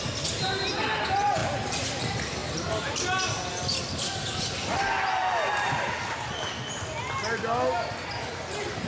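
Basketball game play on a hardwood gym court: balls bouncing, sneakers squeaking, and players calling out. About five seconds in there is a loud shout as a shot drops through the hoop.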